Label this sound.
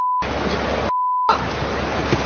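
censor bleep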